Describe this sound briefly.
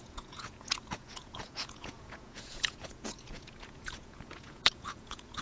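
Close-miked chewing and biting of food: a quick, irregular run of small wet clicks and crunches, with no voice.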